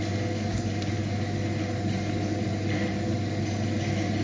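Steady background hum and hiss of the recording's room tone: a constant low hum with a faint high whine, unchanging throughout.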